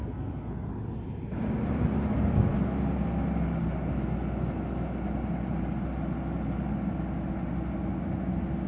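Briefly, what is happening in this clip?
Motor grader's diesel engine running steadily while its blade levels the soil subgrade.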